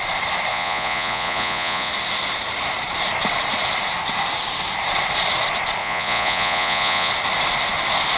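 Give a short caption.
Bicycle ridden over rough unpaved ground: a steady rushing noise of tyres and rattling bike parts, gradually getting louder.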